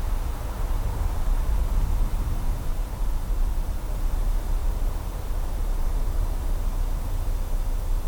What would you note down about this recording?
3 minute recording of my back garden recorded on a Yamaha Pocketrak